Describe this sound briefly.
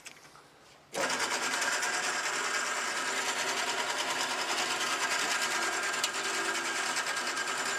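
A few light clicks.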